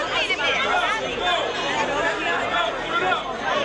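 Loud crowd chatter: many voices talking over one another at once, with no single voice standing out.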